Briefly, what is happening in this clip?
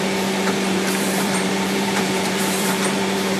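Rotary premade-pouch powder packing machine running.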